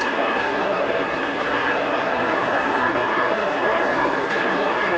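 CNC lathe running with a superfinishing attachment working the workpiece: a steady, even machine noise with a constant high whine.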